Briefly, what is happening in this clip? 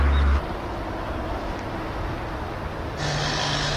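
Steady low rumble of heavy machinery running, with a few faint high chirps; the rumble swells.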